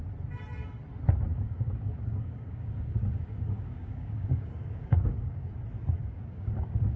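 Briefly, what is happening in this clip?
Distant aerial firework shells bursting.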